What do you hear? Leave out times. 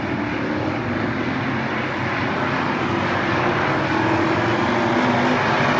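A pack of WISSOTA Midwest Modified dirt-track race cars running at racing speed, their V8 engines droning together without a break.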